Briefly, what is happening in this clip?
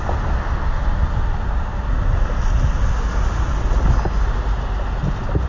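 Wind buffeting the microphone over the low rumble of a slow freight train's cars rolling past.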